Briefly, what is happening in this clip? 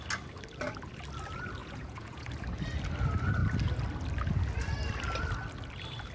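Stainless steel pots dipped and rinsed in a wide steel basin of soapy water: water pouring and trickling.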